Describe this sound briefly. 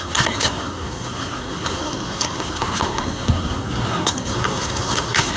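Cards being handled and dealt: faint clicks and flicks as cards are slid out of a hand-held deck and laid face down on a glossy tabletop.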